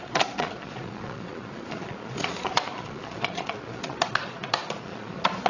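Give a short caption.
Stiff clear plastic blister packaging being pried and peeled off its cardboard backing card, giving irregular crackles and sharp clicks.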